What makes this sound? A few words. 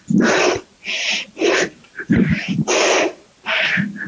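breathing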